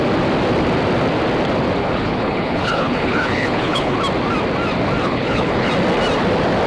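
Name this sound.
boat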